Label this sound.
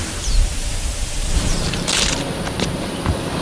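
dropped flower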